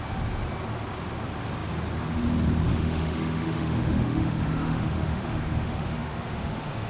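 Road traffic rumble, with a vehicle engine growing louder in the middle and then easing off.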